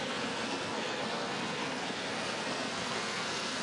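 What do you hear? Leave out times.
Two DB Class 217 diesel-hydraulic locomotives hauling a freight train pass close by.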